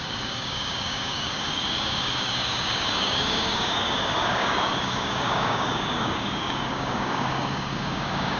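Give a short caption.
Eachine E58 foldable pocket quadcopter in flight: a high, wavering whine of its small motors and propellers.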